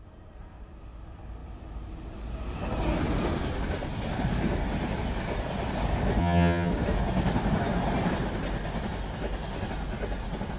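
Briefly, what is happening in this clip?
Shatabdi Express trains passing at full speed.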